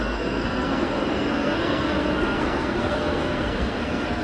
Sound effects > Vehicles
Tram 2025-10-27 klo 20.13.01
Tram, Finland, Public-transport